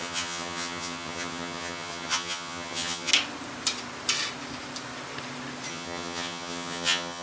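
Scattered light metallic clicks and taps at an irregular pace, as the stator core of a GM 10SI/12SI alternator is worked loose by hand and knocks against the case. A faint steady hum sits underneath.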